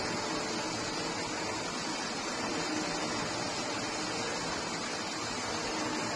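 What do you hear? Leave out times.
Toroidal coil winding machine running steadily, its wire-carrying ring turning through a toroidal core, giving an even, unchanging rushing whir.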